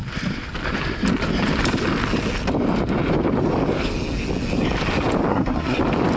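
Wind rushing over the camera microphone and mountain-bike tyres rolling fast on a packed dirt trail, a steady low rumble with a few light ticks and rattles from the bike.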